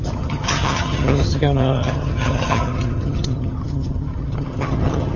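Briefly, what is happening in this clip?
Duramax diesel tow truck idling steadily.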